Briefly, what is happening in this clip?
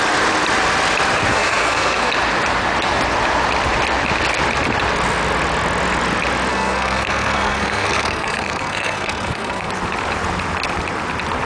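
Wind rushing over the microphone and rolling noise from a bicycle ride, with many short rattling clicks and passing car traffic.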